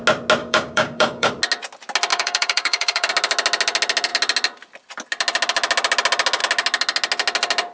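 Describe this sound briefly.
A small steel hammer tapping lightly around the rim of a brass ferrule, crowning its edge tight against the wooden handle.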